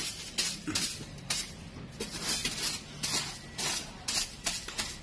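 An irregular run of sharp clinks and knocks of hard objects, about two to three a second.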